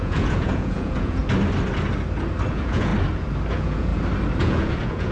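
Hydraulic excavator's diesel engine running under a steady low rumble while it breaks up a demolished house, with several sharp crashes of concrete debris about a second or more apart.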